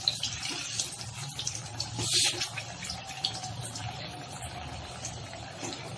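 Egg bhaji (gram-flour-battered boiled egg slices) frying in hot oil in a kadhai: a steady sizzle with small crackles, swelling louder briefly about two seconds in.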